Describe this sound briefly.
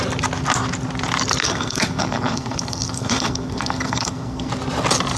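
Cardboard doll packaging and its tape being handled and pried apart: scattered light clicks and crinkles.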